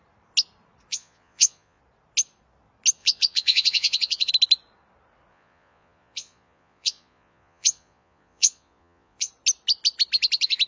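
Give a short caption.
Lovebirds chirping.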